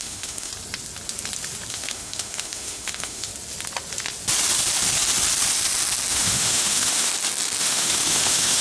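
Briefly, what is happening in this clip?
Forest fire burning through trees and brush: burning vegetation crackling and popping with many sharp cracks.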